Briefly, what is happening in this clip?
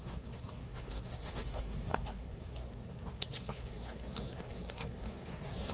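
A person biting and chewing pizza crust close to the microphone.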